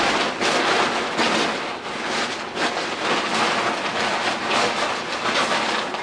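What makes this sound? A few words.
inflatable fabric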